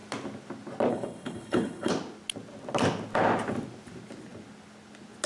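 Hard plastic clicks and knocks from a Schuko plug being handled and pushed into a power strip on a wooden table: about eight sharp knocks over the first few seconds, then one louder knock near the end.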